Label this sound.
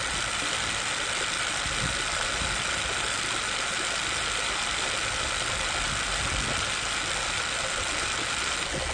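electric motor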